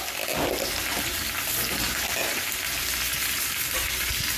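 Garlic and oil sizzling in a frying pan under a heap of fresh spinach leaves: a quiet, steady frying hiss with a few light ticks.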